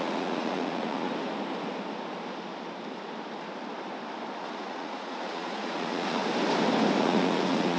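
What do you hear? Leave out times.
Ocean surf with wind: big waves breaking and washing ashore in slow surges.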